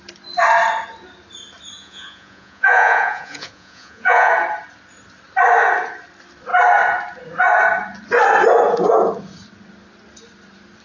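Dog barking in a shelter kennel: about seven barks at uneven gaps of roughly a second, the last one longer.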